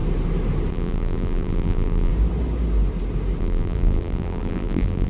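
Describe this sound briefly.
Car driving, heard inside the cabin: a steady low rumble of engine and road noise that rises and falls a little with speed.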